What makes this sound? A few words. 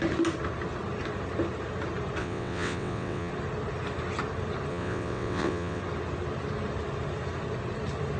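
cooking pot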